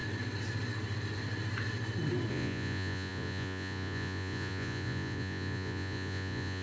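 Steady low mechanical hum, like a small motor running, with a faint steady high-pitched whine over it.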